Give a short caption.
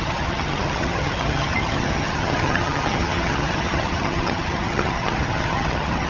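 Steady city traffic on a rain-wet street: cars and buses passing in a continuous rushing noise, with no single loud event standing out.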